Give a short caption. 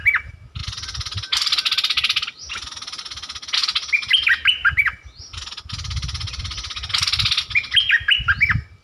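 Bulbuls singing back and forth.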